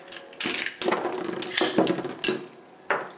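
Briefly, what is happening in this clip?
Metal Fight Beyblade spinning tops with metal wheels, grinding and clashing in a plastic stadium. Rapid clusters of sharp clacks and rattles as they strike each other and the stadium wall, with brief lulls between the clashes.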